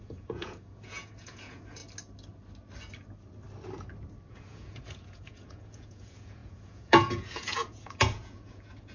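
Utensils and cookware being handled while rice and meat are layered in a pot: faint scraping and light knocks, then two sharp clatters about a second apart near the end.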